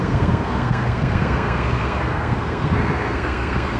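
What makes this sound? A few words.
engine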